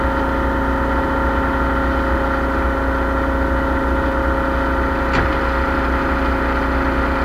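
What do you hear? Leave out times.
Ponsse Elk forwarder's diesel engine idling steadily while the machine stands still.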